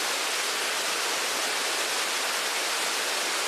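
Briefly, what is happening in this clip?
Fast mountain stream rushing over rocks: a loud, steady, even hiss of white water that holds unchanged throughout.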